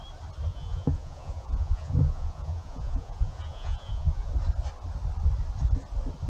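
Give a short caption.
A few short, high bird chirps, one rising in pitch, over a low, uneven rumble of wind on the microphone.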